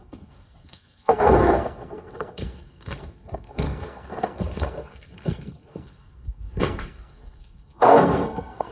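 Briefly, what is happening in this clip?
A shovel scraping wet manure off a concrete floor and tipping loads into a metal wheelbarrow: a series of sharp thuds with fainter scrapes between.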